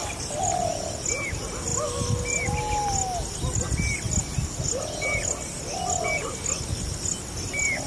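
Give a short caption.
Outdoor wildlife chorus.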